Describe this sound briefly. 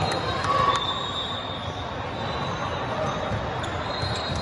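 Din of a large indoor volleyball tournament hall: steady hubbub of voices with scattered ball thumps from the courts and a few brief high squeaks.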